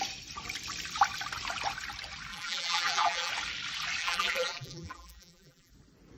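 Vinegar poured from a jug into a stainless steel pot onto peppercorns and bay leaves, a steady liquid pour that stops about four and a half seconds in.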